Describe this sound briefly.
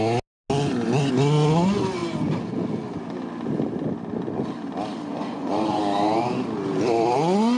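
Small two-stroke petrol engines of King Motor X2 1/5-scale RC trucks revving up and down repeatedly as the trucks are driven hard, often two engines at once.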